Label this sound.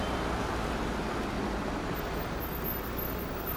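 road traffic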